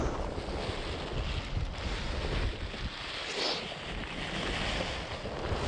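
Gale-force wind buffeting the microphone in heavy gusts, a deep uneven rumble with a rushing hiss over it.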